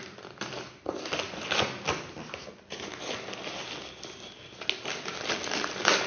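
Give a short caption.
Cardboard box and brown paper wrapping being torn open and crumpled by hand.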